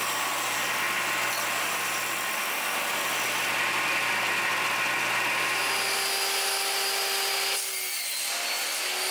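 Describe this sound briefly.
Benchtop drill press humming as a countersink bit cuts into birch plywood.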